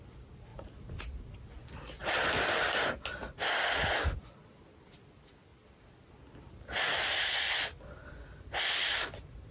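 A person blowing out four short puffs of breath, each under a second long, with a single sharp click just before the first.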